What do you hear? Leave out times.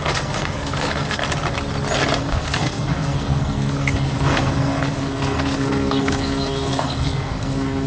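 Hoofbeats of a dressage horse working over sand arena footing, heard as irregular soft thuds.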